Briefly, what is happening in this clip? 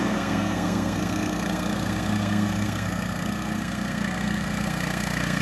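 Gasoline engine of a radio-controlled commercial walk-behind lawn mower running steadily at speed while the mower drives.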